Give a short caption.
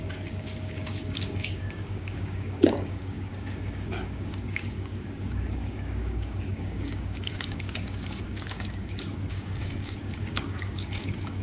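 Liquid plaster being poured into a cornice mould and worked into its carved detail by hand: scattered wet splats, drips and squelches over a steady low hum.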